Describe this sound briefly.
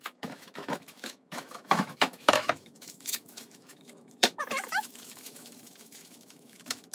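Workshop handling noise: a cardboard box and a plastic hose-reel bracket being moved about on a wooden bench, with rustling and a string of irregular clicks and knocks.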